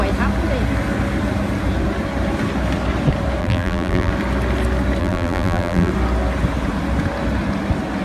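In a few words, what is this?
engine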